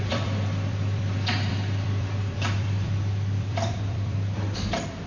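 Clock ticking, one sharp tick about every second, over a faint low hum that stops about four and a half seconds in.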